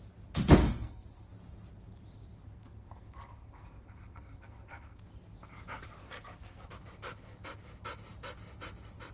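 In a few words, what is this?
dog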